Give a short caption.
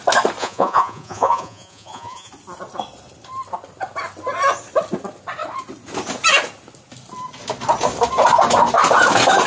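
A flock of hybrid Rhode Island Red–type chickens clucking.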